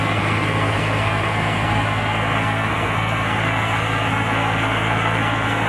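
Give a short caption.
Tractor-driven wheat thresher running steadily while straw is fed in: a loud, even machine drone with a strong low hum, the tractor engine and the thresher's drum and blower together.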